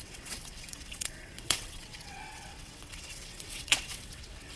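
Amaranth greens picked by hand: leaves rustling, with a few sharp snaps of stems breaking.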